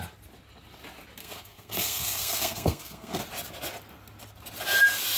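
Cardboard rubbing and sliding as a white inner box is pushed out of its orange cardboard sleeve, in two scraping spells about two and five seconds in, with a knock between them and a short squeak near the end.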